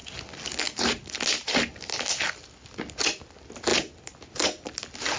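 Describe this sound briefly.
Hands kneading and poking glossy slime, with a quick string of sharp clicks and pops as it is squeezed and stretched.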